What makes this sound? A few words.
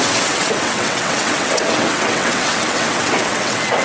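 griddle sizzle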